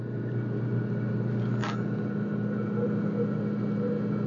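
Steady engine-room machinery running, with a low hum that grows louder over the first second and then holds steady. A short click comes about two seconds in.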